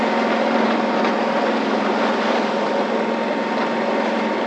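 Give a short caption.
Sailboat motoring under its auxiliary diesel engine.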